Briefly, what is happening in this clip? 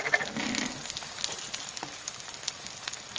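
Food sizzling in a frying pan on a wood stove, with a few sharp knocks of a utensil against the pan.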